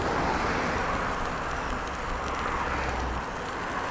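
Steady road and wind noise of a bicycle riding fast on studded tyres over wet, slushy pavement, with a car passing close alongside at the start. A short 'woo' is voiced at the very beginning.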